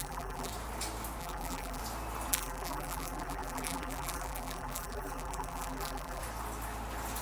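Scattered light drips and ticks of water over a steady low rumble.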